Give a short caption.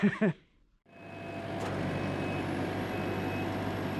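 A compact tractor's diesel engine running steadily while its front-loader grapple breaks out a concrete block wall.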